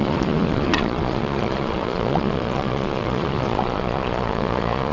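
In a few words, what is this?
fly reel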